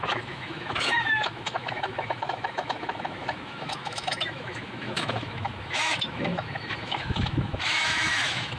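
Cordless drill-driver running in two short bursts while driving a screw, a brief one about five and a half seconds in and a louder one of under a second near the end. Before that, a run of small clicks and knocks from a screwdriver and handling of parts.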